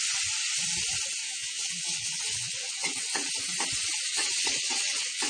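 Finely chopped onions sizzling in hot oil in a kadai: a steady, loud hiss that sets in as they go into the pan.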